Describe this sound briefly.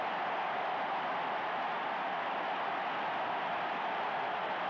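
Large stadium crowd cheering, a loud, steady wall of noise that does not let up.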